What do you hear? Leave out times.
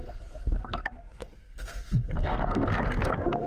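Scuba regulator underwater during an ice dive.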